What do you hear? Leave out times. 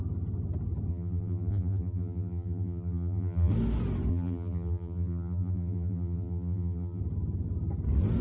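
GM 4.3-litre V6 engine idling and being revved, heard from inside the cab.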